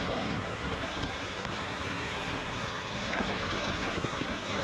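River rapid: whitewater rushing and churning over rocks close to the microphone in a steady, loud wash, with wind buffeting the microphone.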